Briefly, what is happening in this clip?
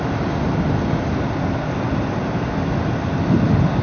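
Airbus A319-132 airliner on final approach, its two IAE V2500 turbofan engines giving a steady jet rush.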